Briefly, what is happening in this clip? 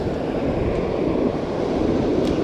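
Wind buffeting the microphone over waves washing and lapping, a loud, steady rumbling hiss.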